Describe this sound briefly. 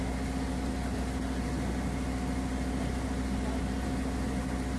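A motorboat's engine running steadily while under way, a constant even hum.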